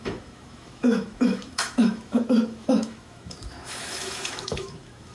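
A woman's voice in a quick string of short wordless sounds, then a bathroom tap running briefly for about a second.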